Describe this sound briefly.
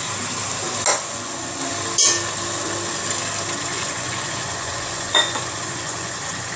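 Tamarind extract poured into a pressure cooker of frying mutton, the liquid splashing and sizzling in the hot masala. A few sharp knocks against the pot.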